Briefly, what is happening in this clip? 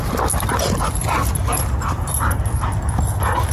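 Two dogs, a golden retriever and a curly-coated dog, play-wrestling.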